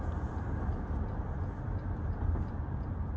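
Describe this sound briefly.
Inside the cabin of a 2024 Toyota RAV4 Limited.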